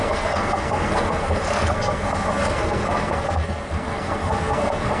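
Osaka 200 series New Tram, a rubber-tyred automated guideway car, running between stations, heard inside the car. A steady running noise with a low hum and a regularly repeating rattle.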